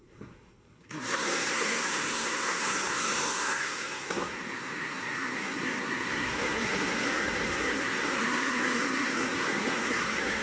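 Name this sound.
vacuum cleaner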